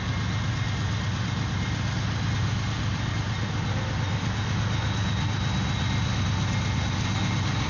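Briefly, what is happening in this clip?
GE diesel freight locomotives, CSX Dash 8-40CW units in the lead, approaching and passing with their engines running in a steady low drone that grows a little louder as they draw near.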